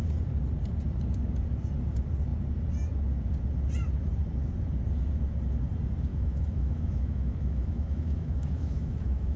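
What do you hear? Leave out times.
Steady low rumble of an Airbus A350's jet engines and airflow heard from inside the cabin during the climb after takeoff.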